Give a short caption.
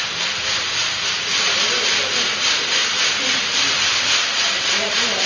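Several ocean drums tilted back and forth.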